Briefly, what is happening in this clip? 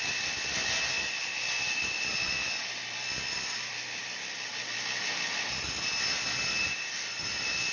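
Bench-mounted circular saw (a table saw with a fixed-height blade) running steadily and ripping thin wooden strips.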